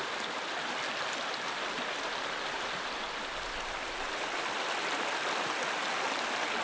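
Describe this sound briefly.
Mountain river rushing steadily over rocks, with a few brief low rumbles.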